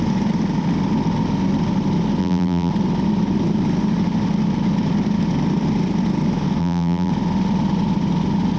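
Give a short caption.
Cadet wing kart's small engine idling steadily, recorded on board at close range, with no revving.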